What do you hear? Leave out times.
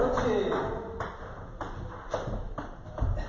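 Table tennis rally.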